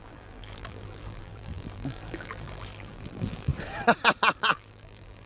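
Wind on the microphone and water moving around the wading angler, a steady low rumble and hiss. About four seconds in, a quick run of four short bursts of a person's voice.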